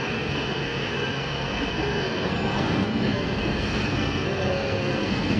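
Lifting machinery of the Morrison Bridge's bascule span running: a steady mechanical rumble with a whine of several steady tones, heavy steel machinery in motion.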